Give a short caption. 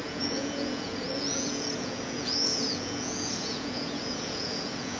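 Many small birds chirping in quick, high, repeated calls throughout.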